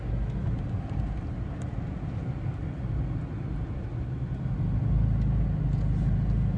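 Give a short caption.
A vehicle engine droning low, heard from inside the cabin on a dirt trail.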